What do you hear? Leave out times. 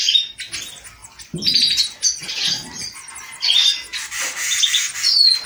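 Red siskin nestlings peeping as their mother feeds them.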